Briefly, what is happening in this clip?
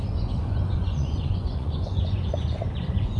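Birds chirping over a steady low rumble, with a few faint light knocks.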